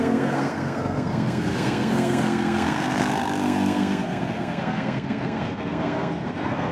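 Several pro-street stock cars racing on an oval track, their engines running hard with overlapping engine notes that rise and fall as the cars pass.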